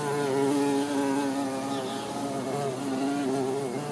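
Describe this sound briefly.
A continuous buzzing hum with a wavering pitch.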